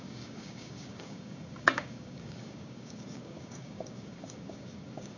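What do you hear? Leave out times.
Dry-erase marker writing on a whiteboard: faint, short scratchy squeaks as letters are stroked.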